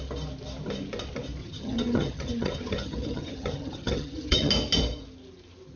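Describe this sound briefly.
A metal spoon stirs honey and mustard in a stainless steel saucepan.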